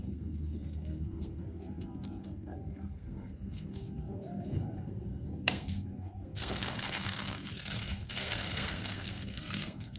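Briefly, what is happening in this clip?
Hands working with craft materials at a table: small scattered clicks and rustles.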